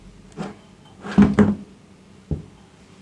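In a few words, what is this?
aerosol spray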